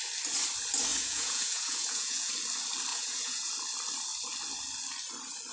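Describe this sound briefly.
Bitter gourd and pumpkin pieces sizzling in hot mustard oil in a metal kadai over a medium gas flame, with a spatula stirring and scraping through them and now and then knocking against the pan.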